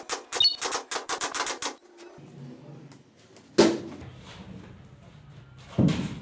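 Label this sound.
nail gun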